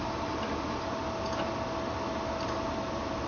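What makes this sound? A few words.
room tone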